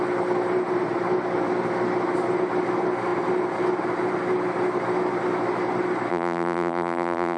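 Air handling unit running: a steady rush of moving air and machinery with a constant hum tone, unchanging throughout.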